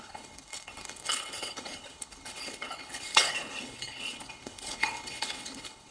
Differdange, Luxembourg - Industrial sheep
In an abandoned iron underground mine, chains and hooks are pending. I'm playing softly with it. This makes the noise of a flock of sheep. Metaphor is industrial sheep.